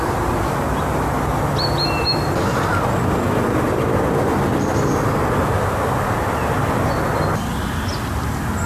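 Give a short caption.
Outdoor ambience: a steady low background rush with small birds giving short chirps now and then.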